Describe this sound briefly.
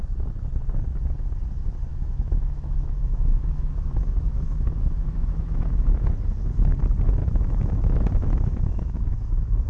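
Wind buffeting the microphone of a phone held at the window of a moving car, over the car's engine and road noise. It is a loud, steady rumble that gusts.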